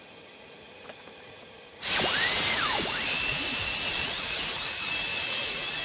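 Electric router switching on about two seconds in and running with a steady high-pitched whine as it cuts a groove in a wooden template board, guided along a clamped straightedge.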